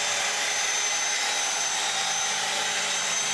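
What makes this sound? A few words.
rotary polisher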